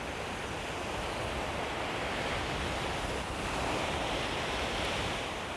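Small sea waves washing up onto a sandy beach and drawing back: a steady surf hiss, with a wash swelling about four seconds in.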